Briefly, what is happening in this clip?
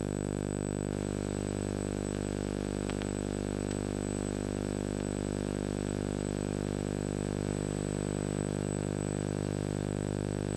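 A steady electrical hum: a low buzz made of many evenly spaced overtones that holds unchanged throughout.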